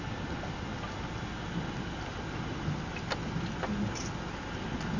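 Steady low rumble of thunderstorm wind, with a few faint ticks about three to four seconds in.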